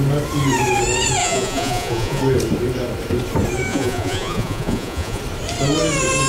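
A young child's high, wavering cries, twice: once around a second in and again near the end. Underneath, a man's low voice leads a prayer.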